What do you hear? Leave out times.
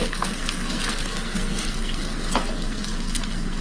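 Pot of water bubbling faintly and steadily on the stove, just turned down from a full boil to a simmer, with scattered small pops.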